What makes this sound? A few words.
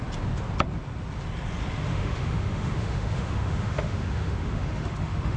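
traffic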